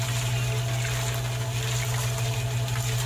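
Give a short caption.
Small electric motor of a miniature model concrete mixer running, a steady low hum with faint scattered ticks over it.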